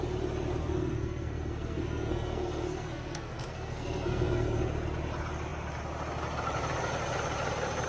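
Heavy-truck diesel engine of a 2020 Peterbilt idling steadily, heard close up at the front of the truck while it runs a diesel particulate filter regeneration. A faint high whine joins about six and a half seconds in.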